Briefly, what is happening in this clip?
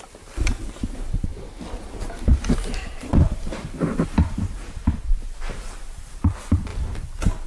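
Irregular low thumps and knocks with rustling, from a person shifting on and climbing off a wooden chair and setting a small accordion down on its seat.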